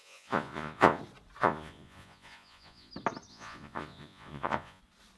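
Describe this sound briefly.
Loose pine boards being set down and shifted on a steel trailer frame, knocking against each other and the frame in a series of sharp wooden knocks.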